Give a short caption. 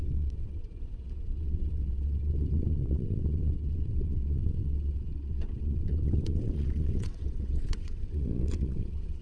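Uneven low rumble of wind buffeting the microphone on an open boat, swelling and dipping.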